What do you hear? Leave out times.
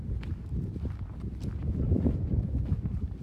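Footsteps of a person walking over dry leaf litter and grass, with scattered small crackles of leaves and twigs underfoot.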